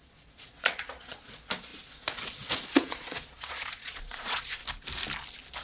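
Thin disposable vinyl gloves crinkling and rustling as they are pulled onto the hands, starting about half a second in with a sharp crackle and then a dense run of quick crackles.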